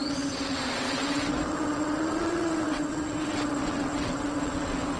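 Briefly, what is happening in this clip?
Brushless motors and propellers of an Emax 250 Pro FPV racing quadcopter, picked up by its onboard Mobius camera.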